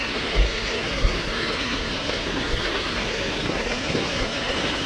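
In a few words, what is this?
stream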